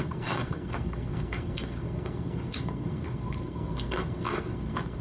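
Dry Cocoa Puffs cereal being picked from a bowl by hand and crunched while eating: faint, irregular crackles and clicks, the sharpest about halfway through.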